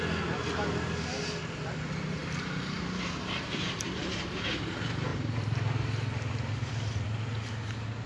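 A steady low engine hum that shifts a little lower about halfway through, with indistinct voices and scattered small clicks behind it.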